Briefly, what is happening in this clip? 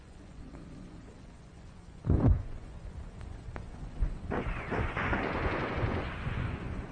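A house fire in a film soundtrack.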